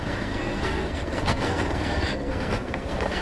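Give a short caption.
Off-road motorcycle engine pulling at low speed over rough ground.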